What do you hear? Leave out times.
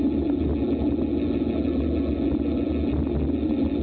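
Steady wind rush and buffeting on an action camera's microphone from a road bike descending at about 30 mph, a continuous low rumble.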